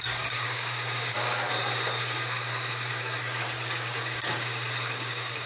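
Rockwell-Delta wood lathe running with a steady hum, the workpiece spinning between centres. A few sharp metal knocks and clanks stand out, about a second in and again near the four-and-a-half-second mark, as the skew and tool rest are moved out of the way for sanding.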